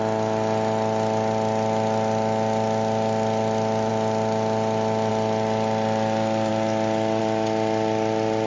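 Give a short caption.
Petrol-engine inflator fan running at a steady speed, blowing cold air into a hot-air balloon envelope during ground inflation.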